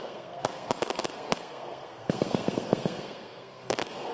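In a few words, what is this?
fireworks battery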